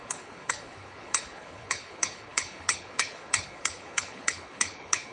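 A run of about fifteen sharp knocks, starting slowly and settling into a steady beat of about three a second, the later ones with a faint metallic ring.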